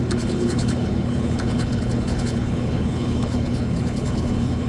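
Scratch-off lottery ticket being scratched with the blunt end of a pencil: short, irregular runs of dry scraping strokes over a steady low hum.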